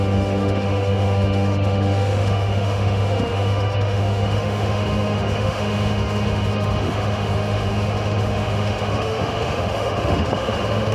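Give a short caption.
Fishing boat's engine running steadily under way, an even low drone with a thin high whine above it.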